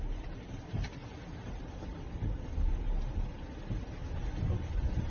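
Steady low rumble inside a car's cabin as it drives through deep floodwater, the engine and water against the body mixed together, with one brief click about a second in. The driver says the car is floating.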